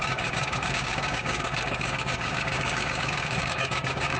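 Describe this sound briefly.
The engine of a 1981–82 Tioga motorhome runs steadily, with a noise that the crew suspects comes from the water pump or its pulley.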